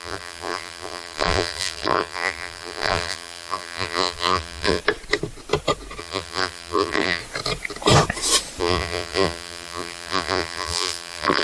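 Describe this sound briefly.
Small hand-handled parts clicking and knocking at irregular intervals, with soft rubbing and scraping between the knocks and a few sharper knocks standing out.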